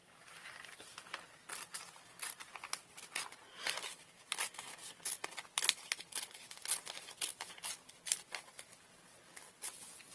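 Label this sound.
paper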